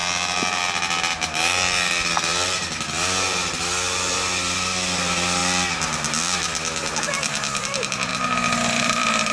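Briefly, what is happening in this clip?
Gas Gas TXT Boy youth trials motorcycle's two-stroke engine being ridden.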